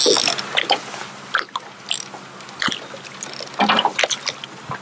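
Scattered clicks, taps and rustles of hands handling a fishing rod and reel on a small boat, starting with a brief hiss and bunching into a small cluster of clicks near the end.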